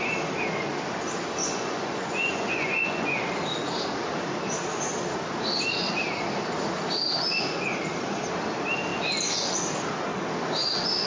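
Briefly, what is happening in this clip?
Wild birds singing.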